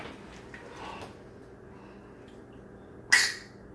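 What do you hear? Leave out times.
A can of whipped cream being fetched and handled, with a few rustles and knocks.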